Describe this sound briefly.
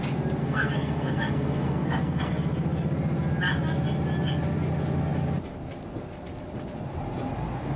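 Diesel railcar engine heard from inside a KiHa 54 railcar, a steady low hum.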